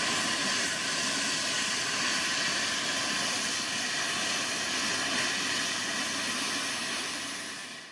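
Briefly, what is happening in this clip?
Steady jet aircraft noise.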